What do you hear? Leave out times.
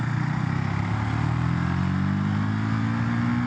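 KTM Duke 390's single-cylinder engine pulling hard under acceleration.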